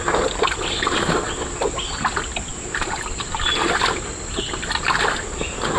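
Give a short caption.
Scattered wet splashes and squelches of mud and water in a drained ditch.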